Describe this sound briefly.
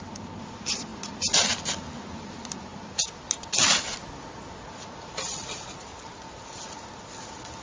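A striker scraped down a ferrocerium fire steel in six or so sharp strokes, throwing sparks onto a bundle of dry fern tinder, which takes the spark.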